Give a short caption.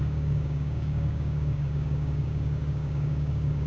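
1985 Mazda RX-7 GSL-SE's rotary engine idling steadily at a fairly low idle while it warms up after a cold start, with its emissions air pump still running. A few light clicks sound over it.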